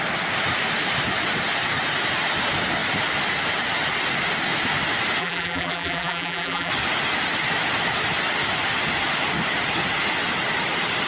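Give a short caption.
Water pouring through the open gates of a masonry dam spillway and crashing down the stone face: a loud, steady rush.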